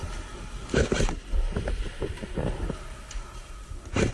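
Irregular short knocks and clicks, strongest about a second in and again near the end, over a steady low rumble.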